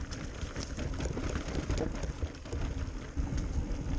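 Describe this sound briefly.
Electric mountain bike riding over a dirt trail: continuous rumble of tyres and wind on the on-board microphone, with frame and drivetrain rattles and knocks over rough ground.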